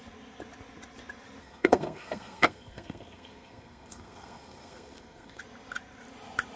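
Scattered light clicks and knocks of small cups being tipped and tapped over a stainless steel mixing bowl as ingredients go in. Two sharper knocks come about one and a half and two and a half seconds in.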